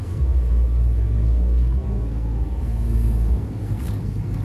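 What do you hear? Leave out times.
Steady low rumble of a car heard from inside its cabin: engine and road noise.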